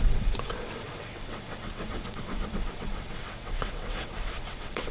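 Yellow Crayola wax crayon scribbling on paper, filling in a shape: faint, repeated rubbing strokes, with a single sharp click near the end.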